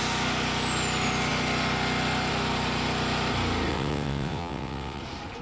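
Angle grinder fitted with a sanding pad, running steadily with no load, then switched off a little over three seconds in and winding down, its pitch falling over a second or so.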